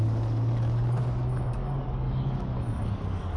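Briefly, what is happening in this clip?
Scooter engine running with a steady low note that steps down and back up a few times, over general road traffic noise.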